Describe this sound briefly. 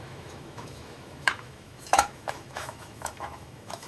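Clicks and knocks of a small ammo-style storage box being handled.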